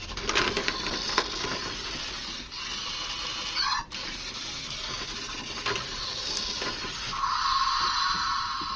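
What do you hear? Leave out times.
Zhu Zhu Pets robotic toy hamster running through its plastic track.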